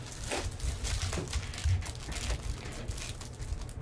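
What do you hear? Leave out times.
Foil trading-card pack wrapper being torn open and crinkled by hand, with scattered crackles and a few soft knocks as the cards are handled.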